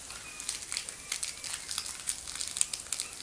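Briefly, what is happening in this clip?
Tibetan Terrier puppy chewing a soft fabric toy, making irregular crinkling and crackling.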